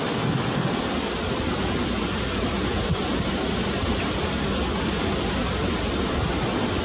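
Steady rushing outdoor background noise, an even hiss with nothing standing out, and one faint, brief high chirp about three seconds in.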